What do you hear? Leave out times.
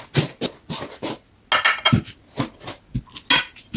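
Glasses, plates and cutlery set down one at a time on a table: scattered clinks and knocks with quiet gaps between.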